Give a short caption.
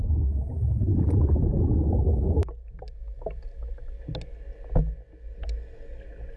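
Underwater sound picked up by a diver's camera: a loud, churning low rumble of moving water with a few sharp clicks.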